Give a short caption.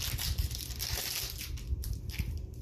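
Foil Yu-Gi-Oh! booster pack wrapper crinkling and being torn open.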